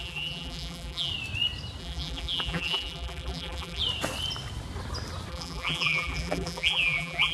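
A bird calling repeatedly and faintly: a clear call sliding down in pitch about every second and a half, changing about five and a half seconds in to quicker, shorter calls that rise and then fall.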